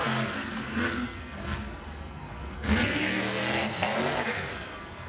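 Mega truck's engine revving hard in repeated bursts, the pitch climbing with each throttle stab as it charges over dirt mounds. The loudest burst comes about three seconds in.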